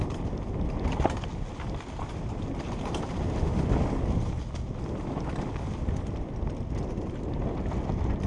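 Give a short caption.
Wind buffeting a helmet-mounted camera's microphone, mixed with the rumble and rattle of a mountain bike riding down a rough grassy trail, with a few sharp knocks.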